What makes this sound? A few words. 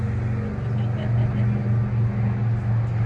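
engine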